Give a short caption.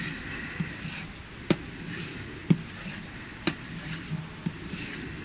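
Knife blade stropped on a leather strop loaded with polishing wax, in alternating strokes: faint swishing strokes with a few sharp clicks.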